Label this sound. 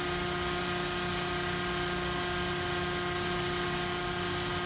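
CNC machine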